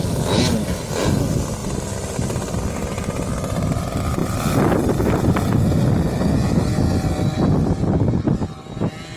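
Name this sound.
model aircraft engine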